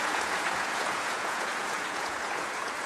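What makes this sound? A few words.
applause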